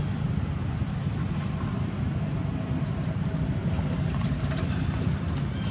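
Insects chirping in a high, pulsing chorus over a low steady rumble, the chorus strongest in the first couple of seconds; a few short sharp clicks come in the second half.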